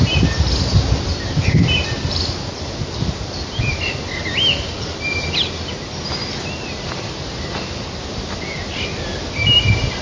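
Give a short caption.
Small birds chirping and whistling: short, scattered notes, some sliding up or down.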